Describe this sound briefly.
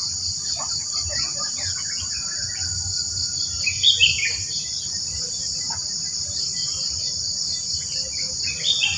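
Wild birds chirping and calling back and forth in short phrases over a steady, high-pitched insect drone.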